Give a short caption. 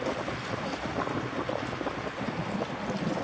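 Boeing 929 Jetfoil running foilborne on its gas-turbine-driven water jets: a steady rushing noise with wind buffeting the microphone.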